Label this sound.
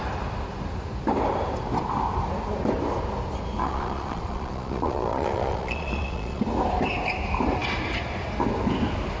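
tennis ball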